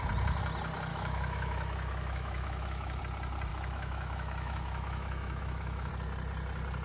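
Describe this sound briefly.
Mercedes-Benz E350d BlueTec's 3.0-litre V6 turbodiesel idling steadily.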